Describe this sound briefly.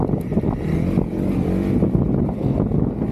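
Honda CRF300L's single-cylinder four-stroke engine running while the bike is ridden.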